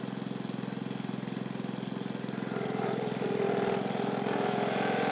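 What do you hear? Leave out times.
Small engine-driven coconut shredder running steadily, with a rapid low throb.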